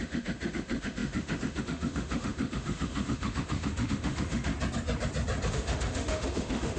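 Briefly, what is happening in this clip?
LMS Royal Scot class steam locomotive 46100, a three-cylinder 4-6-0, working hard as it approaches and passes.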